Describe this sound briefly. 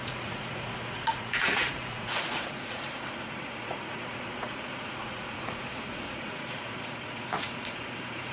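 Scattered clinks and clatter of metal kitchen utensils on a steel flat-top griddle.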